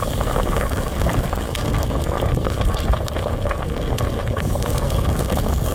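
Pot of Jamaican stew peas with chicken feet bubbling at a boil, with small scattered pops.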